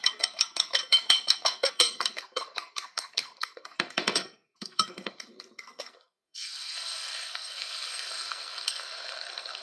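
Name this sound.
frying eggs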